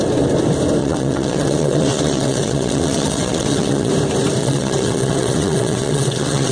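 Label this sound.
car interior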